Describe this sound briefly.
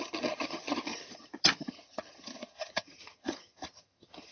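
Utility knife blade cutting through corrugated cardboard: a run of irregular scratches and clicks in short strokes, broken by brief pauses.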